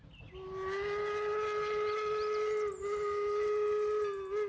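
Steam locomotive whistle blowing one long steady blast, starting about half a second in, with a brief break about three seconds in.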